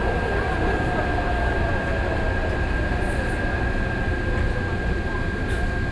Taipei, Taiwan - MRT trains
inside the MRT train, from Guting to Dingxi, Sony PCM D50 + Soundman OKM II